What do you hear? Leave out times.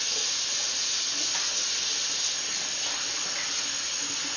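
Kitchen faucet running into the sink while hands are washed under it. A few light knocks open it.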